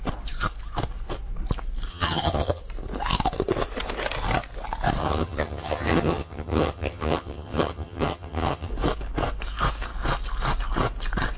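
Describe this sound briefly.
Pink carbonated ice being bitten and chewed close to a clip-on microphone: dense, continuous crackly crunching.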